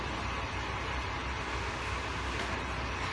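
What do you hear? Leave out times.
Vibratory bowl feeder running: a steady buzzing rattle of small parts being shaken up the bowl's spiral track.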